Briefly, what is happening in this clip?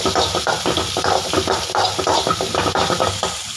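Chopped onion and garlic frying in oil in a metal pan, sizzling steadily while being stirred, the utensil scraping and clinking against the pan.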